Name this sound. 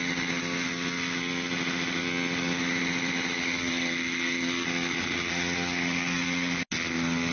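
hair clipper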